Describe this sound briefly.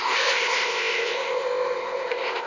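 Parrot Bebop 2 quadcopter's motors and propellers whining as it flies out.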